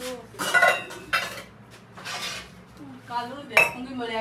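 Metal kitchen utensils, steel dishes and a brass basin, clattering and clinking as they are handled and set down, with one sharp ringing clang about three and a half seconds in.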